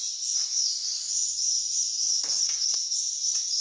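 A dense, steady, high-pitched twittering of many swiftlets at roost inside a swiftlet house, with a few faint clicks and knocks in the second half.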